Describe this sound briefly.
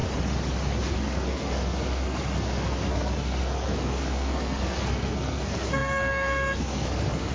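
Wind rushing steadily over the microphone of a camera carried aloft on a parasail, a constant rush with a deep rumble.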